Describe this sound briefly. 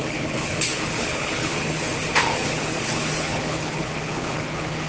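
Steady machine hum and hiss of kitchen room noise. A few light clicks and knocks come from food being scooped and foam takeaway boxes being handled.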